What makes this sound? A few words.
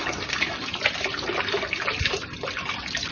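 pouring water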